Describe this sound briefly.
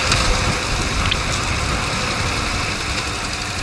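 Yamaha YBR125's small single-cylinder four-stroke engine running as the motorcycle slows to a stop, over a steady hiss of wind and road noise that fades as it slows.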